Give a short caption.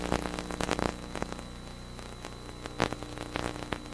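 Steady low electrical hum with a faint high-pitched whine, broken by irregular crackles and pops: the background noise of an old broadcast recording.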